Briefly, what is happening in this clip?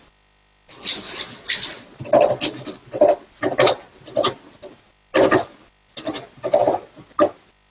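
Choppy video-call audio from a participant on a poor connection: about a dozen short, garbled fragments of sound, each cut off by dead silence.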